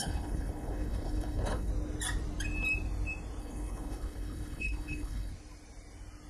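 A few light metallic clicks and taps as thin steel strips are handled and set in a bench vise, with a couple of short faint squeaks, over a steady low hum that drops away near the end.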